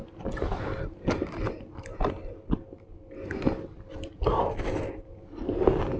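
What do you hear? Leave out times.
Close-up crunching and chewing of frozen ice cubes: dense, irregular sharp crunches as a frosted block is bitten and chewed.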